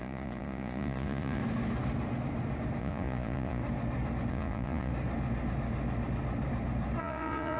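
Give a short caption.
Diesel locomotive engine running and throttling up as the train gets moving.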